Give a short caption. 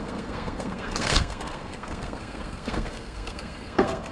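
Scott Genius 950 full-suspension mountain bike ridden along a dirt trail: steady tyre and wind noise with a stream of small clicks and rattles from the bike over bumps, and a few louder knocks.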